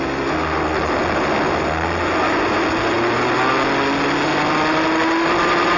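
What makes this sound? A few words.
kart engine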